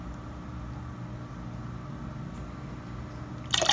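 A steady low hum, with a short splash near the end as a teaspoon of 3% hydrogen peroxide is tipped into a glass bowl of water.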